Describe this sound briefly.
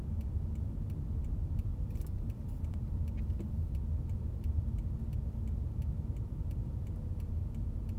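Steady low road and engine rumble of a car driving, heard from inside the cabin, with a few faint clicks and one sharp click.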